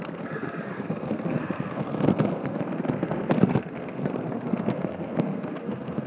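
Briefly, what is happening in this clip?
HO scale model train running along its track, heard close up from a camera riding on the train: a steady rattling rumble of wheels and motor.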